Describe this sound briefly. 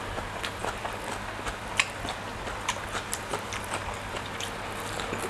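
A person chewing and eating close to the microphone: many short, sharp wet smacks and clicks at an irregular pace over a steady low hum.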